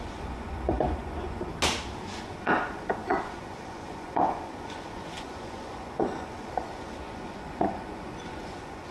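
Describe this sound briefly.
Ceramic plates and bowls set down one at a time on a wooden table and wooden trays.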